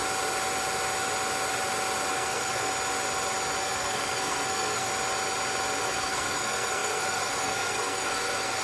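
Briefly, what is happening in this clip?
16mm film projector running: a steady mechanical whir and hiss with a few constant whining tones.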